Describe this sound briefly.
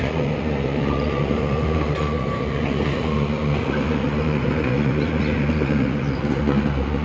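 Pakistan Railways passenger coaches rolling past: a steady rumble of wheels on the rails with a few clicks from the rail joints.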